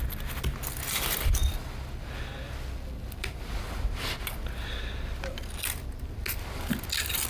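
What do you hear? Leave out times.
Garden scissors snipping off the withered old leaves of a potted Christmas rose (hellebore): about half a dozen sharp, irregularly spaced snips over a soft rustle of dry foliage.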